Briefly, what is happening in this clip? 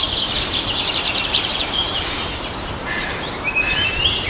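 Birds singing outdoors.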